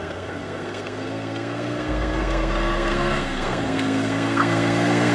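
A motorbike engine approaching, growing steadily louder and rising in pitch, with a drop in pitch about three and a half seconds in before it climbs again.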